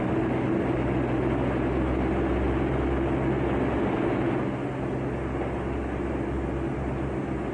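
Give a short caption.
Radial piston engines of Boeing B-17 Flying Fortress bombers running at high power in a steady, loud drone. It swells gradually.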